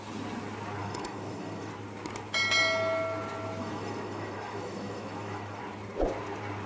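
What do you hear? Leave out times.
Metal-spinning lathe running with a steady hum in a pot workshop.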